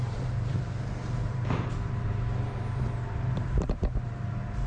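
Steady low engine hum, with a couple of sharp clicks about four seconds in.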